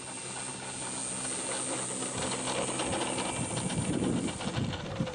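RC model Cessna 182's motor and propeller running steadily as the model rolls along the runway, getting louder as it nears, with a high thin whine over it. About three and a half seconds in the steady tone gives way to a rougher rush, and near the end a tone drops in pitch as the motor slows.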